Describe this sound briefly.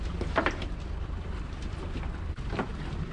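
Small outboard-powered fishing boat under way on choppy water: a steady low rumble of the motor and wind on the microphone, with a few sharp knocks and splashes against the hull.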